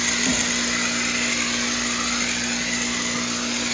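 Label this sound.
hose sprayer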